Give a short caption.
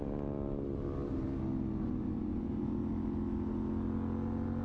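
A CFMoto 450SR's parallel-twin engine running under way. Its pitch rises and falls repeatedly as the throttle opens and closes.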